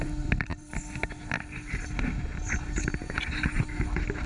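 CaMaster CNC router machining wood: the spindle runs with a steady hum while the bit cuts, with heavy rumble and frequent sharp clicks throughout.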